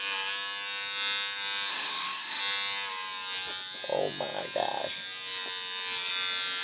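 Electric hair clippers running with a steady buzz while cutting a man's hair.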